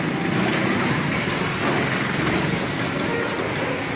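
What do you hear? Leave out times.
Busy street-market ambience: a steady mix of traffic noise and a murmur of voices.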